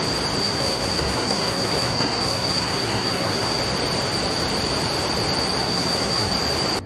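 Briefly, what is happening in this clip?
Rushing stream water, a steady even rush.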